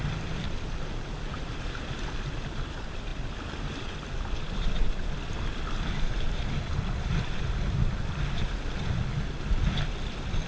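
River current rushing and splashing around a wading angler's legs, with wind buffeting the microphone in uneven low gusts.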